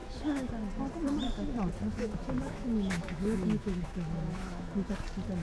hokokuji temple, bamboo forest, kamakura, japan - diving through deep greenish blue